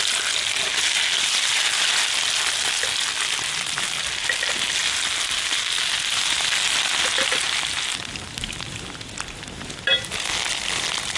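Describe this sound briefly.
Diced potatoes frying in oil in a non-stick pan over a campfire, a steady sizzle.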